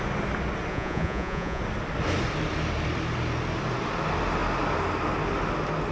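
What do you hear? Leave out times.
Steady road traffic noise: a low rumble of vehicles on a busy street.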